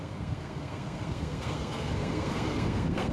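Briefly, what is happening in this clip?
JR East 701 series electric train pulling away, its wheels clacking over rail joints in irregular sharp clicks over a low rumble.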